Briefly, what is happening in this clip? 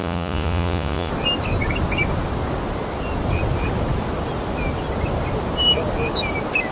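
Small songbirds chirping in short, high notes scattered through.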